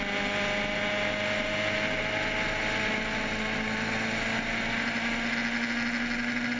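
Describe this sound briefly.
Motorcycle engine running while riding at road speed, over a steady rush of wind and road noise. The engine note rises slightly.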